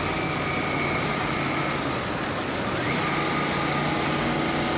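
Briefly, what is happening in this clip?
Royal Enfield Interceptor 650's parallel-twin engine running at road speed under a heavy, steady rush of wind noise, its note shifting a few times as the speed changes.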